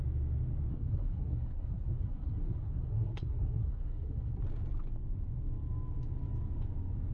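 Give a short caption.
Western Star dump truck's diesel engine and road noise heard from inside the cab while driving, a steady low rumble.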